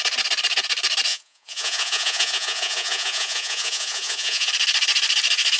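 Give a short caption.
Steel head of a hatchet being hand-sanded with sandpaper: fast, steady back-and-forth scratching strokes.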